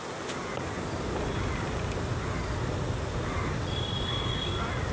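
A single sharp crack of a cricket ball striking a bat about half a second in, over steady outdoor ground ambience with faint bird chirps and a brief high steady tone about three and a half seconds in.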